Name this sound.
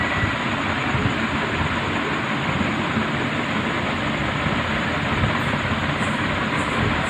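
battery checker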